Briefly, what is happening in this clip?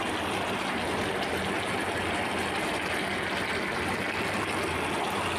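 Zarda (sweet saffron-yellow rice) cooking in its sugar syrup in a pan on the stove, giving a steady soft hiss with faint crackles.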